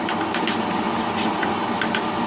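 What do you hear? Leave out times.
Eggs with diced carrot and garlic frying in oil in a non-stick wok, sizzling steadily while a spatula stirs and scrapes them, with scattered small ticks. The eggs are being scrambled until just set.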